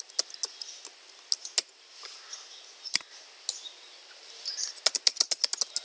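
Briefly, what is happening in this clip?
Typing on a computer keyboard.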